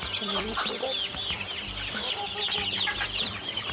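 A brood of day-old Dominant CZ pullet chicks peeping: many short, high, arched peeps overlapping one another, over a low steady hum.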